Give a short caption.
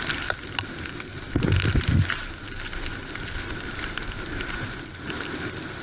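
Mountain bike descending a rough, muddy dirt track at speed.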